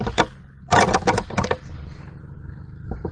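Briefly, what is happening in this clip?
Footsteps crunching through grass and twigs close to the camera, with handling noise.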